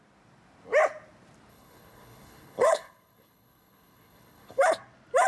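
Bedlington whippet lurcher barking four times: two single barks about two seconds apart, then a quick pair near the end.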